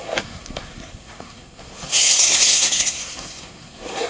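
Silesian horse moving around on a longe line over soft dirt, its hoofbeats dull scattered thuds. About two seconds in comes a loud, high-pitched chattering burst lasting about a second, like birds chirping.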